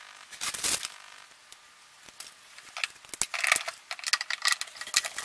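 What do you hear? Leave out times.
Light metallic clicks and rattles of a screwdriver and a steel handle bracket being fastened and handled on the sheet-metal case of a YiHua 853D hot air/soldering station.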